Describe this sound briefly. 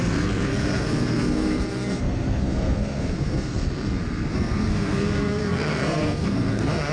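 Off-road motorcycle engine heard close up through a helmet camera, revving up and down over and over as the rider works the throttle and gears at racing pace.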